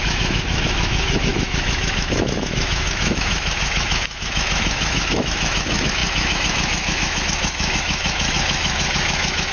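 Volkswagen Type 2 split-window bus's air-cooled flat-four engine idling steadily, with one brief dip about four seconds in.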